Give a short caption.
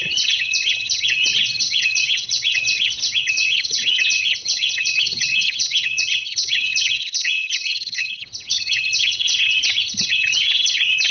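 Prenjak tailorbirds calling, the prenjak lumut combined with the red-headed prenjak kepala merah, from a bird-lure recording.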